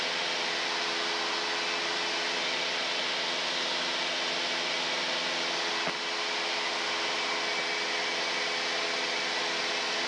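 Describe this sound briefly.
Steady cruise drone of a 1978 Cessna 172N's four-cylinder engine and propeller, heard through the headset intercom line with a constant hiss.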